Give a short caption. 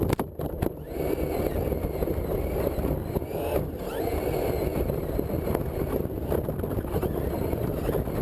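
Traxxas Slash radio-controlled truck driving across grass, heard from a camera mounted on its body: a loud, steady rumble of motor and drivetrain, with a faint whine that rises and falls with the throttle.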